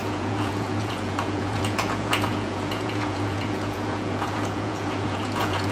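Steady hum of an electric cooling fan, with scattered small clicks and ticks as small plastic parts and wires are handled; the sharpest click comes about five and a half seconds in.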